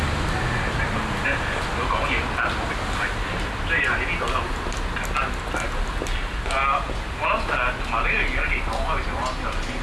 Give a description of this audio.
sounding advertisment radio at a chinese supermarket in china town, soundmap international, social ambiences/ listen to the people - in & outdoor nearfield recordings